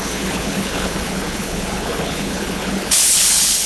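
SEPTA Silverliner IV electric railcar humming steadily at the platform, then a sudden loud hiss of compressed air about three seconds in, tapering off slowly: the air brakes venting as the train comes to a stand.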